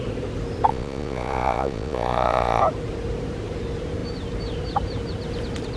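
Hen turkey sounds from a hunter's turkey call: a click, a short yelp, then a quick rapid-fire cackle about a second long, the loudest sound here. It is run to make a gobbler answer.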